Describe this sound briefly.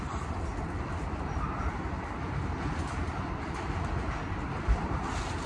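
R46 subway train running on elevated track after pulling out of the station, heard from inside the car: a steady rumble of wheels on rail and motors.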